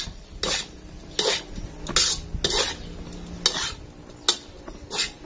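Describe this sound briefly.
Metal spatula stirring and scraping chili sambal with petai beans in a steel wok over sizzling frying.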